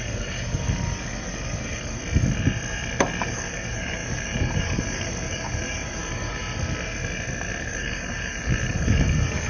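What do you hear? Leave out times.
JB Eliminator vacuum pump running steadily, pulling a vacuum on an air-conditioner's refrigerant circuit through a manifold gauge set.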